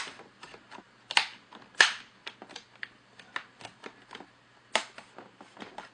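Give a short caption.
Plastic display bezel of an ASUS G750JW laptop being pressed back onto the screen lid, its clips snapping into place in a string of sharp, irregular clicks, a few of them much louder than the rest.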